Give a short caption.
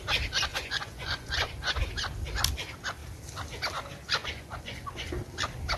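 Partridges calling.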